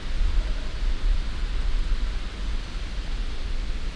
Aukštadvario seniūnija, Litauen - Lithuania, countryside, devils hole
In the centre of a small but quite deep round valley entitled "devil's hole" that is surrounded by trees. The quiet sounds of leaves in the wind waves, insects and birds resonating in the somehow magical circle form.
international sound ambiences - topographic field recordings and social ambiences